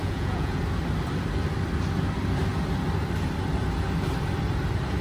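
Gas-fired revolving bread oven running with a steady, even low rumble and hiss from its burner flames and turning hearth.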